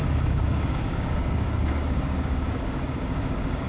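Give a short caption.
Heavy diesel truck engine running steadily with road noise.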